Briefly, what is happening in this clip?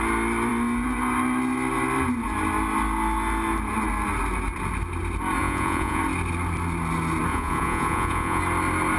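Renault Clio RS Group A rally car's 2.0-litre four-cylinder engine heard from inside the cabin, driven hard. The revs climb and fall again and again as the driver shifts gears and brakes for corners.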